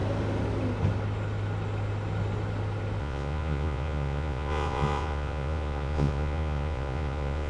Suffex Green Ln NW, Atlanta, GA, USA - Surprise residential roadwork
This is a snippet from a nearly hour-long recording of a work crew ripping up pavement right outside my apartment. This residential roadwork was done without notifying any of the residents of the apartment complex. Furthermore, some of the neighbors were angry because they didn't get a chance to move their cars before the work started and the dust and gravel was landing on their vehicles. The work started at around 8:00 in the morning and continued well into the PM. In this section of the recording you can hear jackhammers, trucks, car horns, and other sounds associated with roadwork and heavy machinery. Recorded with the Tascam DR-100MKiii and a custom-made wind reduction system.
Georgia, United States of America